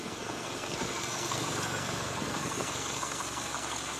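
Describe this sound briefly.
Wright StreetLite single-deck bus engine idling close by at the stop.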